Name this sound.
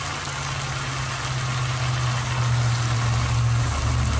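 machine hum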